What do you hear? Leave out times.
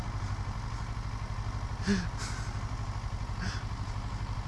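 2016 Kawasaki Versys 650's parallel-twin engine idling steadily.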